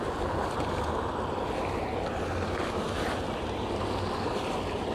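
Steady rushing outdoor noise of river water and wind, with no distinct events.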